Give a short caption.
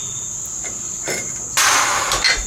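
A steady high trill of crickets.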